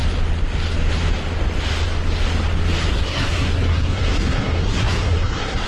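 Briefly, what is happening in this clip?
Motorboat under way across choppy lake water: heavy wind rumble on the microphone with water rushing past the hull.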